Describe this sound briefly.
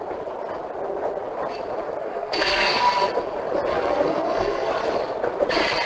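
A train rolling by on the rails.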